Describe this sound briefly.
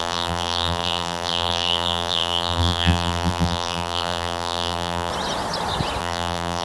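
Many birds chirping and singing over a steady background hiss, with a few brief low thumps.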